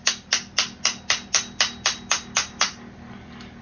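Light, rapid metal-on-metal tapping, about four taps a second, stopping about three seconds in: a tool driving the camshaft of a Toyan FS-L400 model engine through a tight-fitting bearing into the head.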